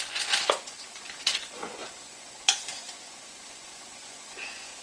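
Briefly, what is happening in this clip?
Irregular light taps, clicks and rustles of a clear plastic cup being handled.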